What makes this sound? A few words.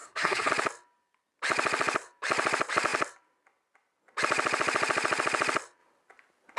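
airsoft gun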